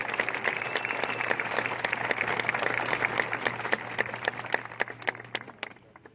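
Crowd applauding, with the clapping thinning out and dying away about five and a half seconds in.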